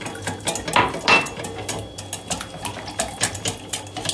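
Whisk with red coated wires stirring a thin tomato-paste sauce in a glass bowl: a quick, uneven run of small clicks and taps against the glass, with two sharper knocks about a second in.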